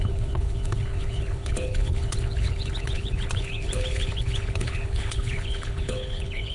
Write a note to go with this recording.
Phonography composition which describes Polish (Mazovia Province) rural soundscape.